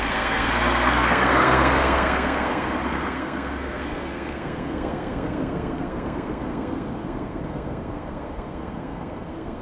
Berlin: Vermessungspunkt Maybachufer / Bürknerstraße - Klangvermessung Kreuzkölln ::: 08.04.2011 ::: 04:22
Berlin, Germany, 8 April 2011, ~04:00